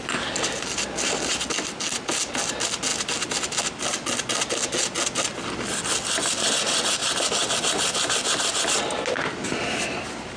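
Toothbrush scrubbing tarnish off a small brass model locomotive truck: rapid back-and-forth bristle strokes, then a steadier continuous scrub, with a sharp click about nine seconds in.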